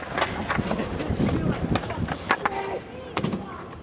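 Skateboard wheels rolling on concrete, with several sharp clacks of the board.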